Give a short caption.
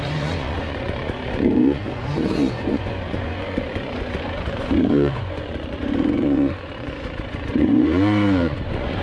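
GasGas EC 300 two-stroke enduro motorcycle engine under way, revving up and dropping back over and over as the throttle is opened and closed. Occasional clatter from the bike over rough ground.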